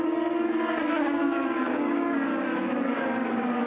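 IndyCar racing cars' twin-turbo V6 engines at high revs, several cars together giving a steady, high engine note whose pitch slowly sags over the last couple of seconds.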